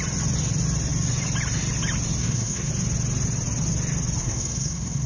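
Steady high-pitched insect buzzing over a low rumble, with a few faint short chirps, fading out at the end.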